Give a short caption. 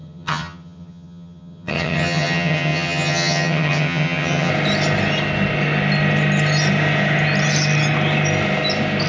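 A sharp click.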